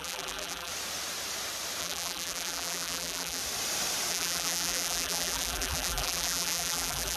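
Steady loud hiss of a waterfall's rushing water, starting abruptly and cutting off suddenly at the end. Low buffets of wind on the microphone come in during the last couple of seconds.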